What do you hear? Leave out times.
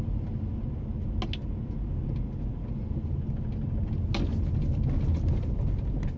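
Car driving, heard from inside the cabin: a steady low rumble of engine and tyres, with a few brief knocks or rattles scattered through it.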